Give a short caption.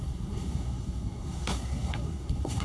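A few scattered light clicks and taps as small plastic parts of a mini USB Tesla coil kit are handled and fitted together on a marble tabletop, over a faint steady low hum.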